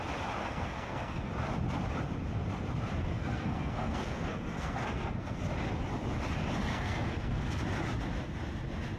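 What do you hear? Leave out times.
Kilauea fissure vents erupting, lava fountains spattering: a steady, loud, rushing noise shot through with frequent crackles.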